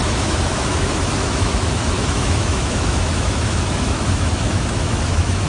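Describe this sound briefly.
Steady roar of jet aircraft cabin noise, engines and rushing air heard from inside an Il-76 transport in flight.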